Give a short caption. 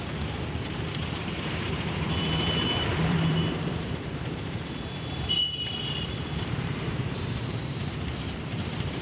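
Steady rumble of a goods train of loaded coal wagons rolling past, mixed with road traffic.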